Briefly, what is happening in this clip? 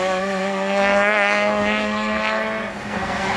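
Small hatchback rally cars, Peugeot 106s among them, driven flat out through a bend in turn. Their engines rev high, fall away and rise again several times as they brake and change gear, with some tyre squeal.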